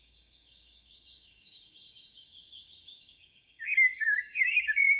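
Birdsong: a dense run of high chirping, joined by louder, lower chirps about four seconds in.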